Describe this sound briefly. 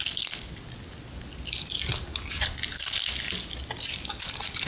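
Hands squishing and kneading clear slime, making irregular sticky crackles and clicks.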